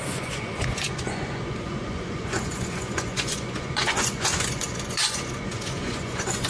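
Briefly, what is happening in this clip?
A steady hum fills the room, with rustling, scraping and small clicks as something is handled.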